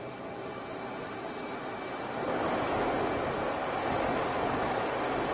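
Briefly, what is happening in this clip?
Inside an F-18 fighter jet's cockpit in flight: a steady rush of jet engine and airflow noise with a thin high whine.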